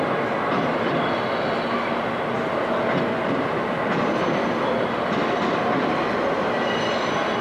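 Kitakinki Tango Railway 700-series diesel railcars moving slowly into the station: a steady rumble of engine and wheels, with a faint high wheel squeal about four seconds in and again near the end.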